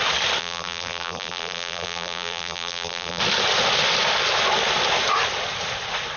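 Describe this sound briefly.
Two dogs running and splashing through shallow pond water: a dense, steady spatter of many small splashes.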